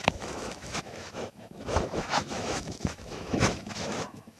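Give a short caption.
Rustling and scraping as a sweet potato is handled over a plastic bag.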